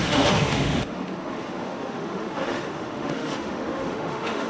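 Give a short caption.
Old narrow-gauge electric mining locomotive running on its rails.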